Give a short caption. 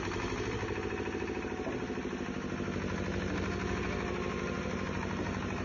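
Diesel engine of a 25 kVA generator set running steadily just after being started, a rapid even chugging whose loudness swells slightly a couple of times.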